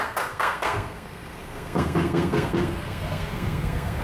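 A hand knocks on a metal house gate, several quick blows in the first second. About two seconds in, a short call from a voice follows, with a low steady hum under it.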